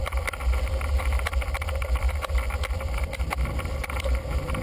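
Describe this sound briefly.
Wind buffeting a bicycle-mounted camera's microphone while riding, a steady fluttering rumble mixed with road noise.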